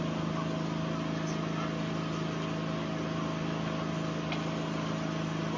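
A steady, engine-like drone with a low hum and a haze of noise, and a faint click about four and a half seconds in.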